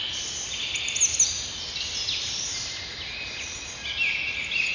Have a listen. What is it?
Soundscapes > Nature
Forest atmosphere 005(localization Poland)
rural, Poland, ambient, soundscape, atmosphere, ambience, calm, field-recording, birds, birdsong, forest, peaceful, background, natural, nature, environmental, European-forest, outdoor, wild